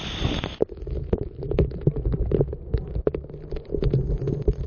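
Waterfall water pouring straight onto the camera: a full rushing hiss that turns suddenly muffled about half a second in. After that it is a low rumble, with irregular splats of drops striking the microphone.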